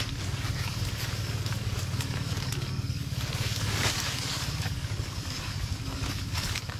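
Crunching and rustling of dense brush and leaves underfoot as someone pushes through thick vegetation, with a few sharp snaps, over a steady low rumble.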